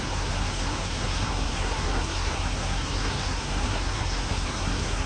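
Steady rush of a creek's running water with a low rumble underneath; near the end it drops away to a much quieter trickle.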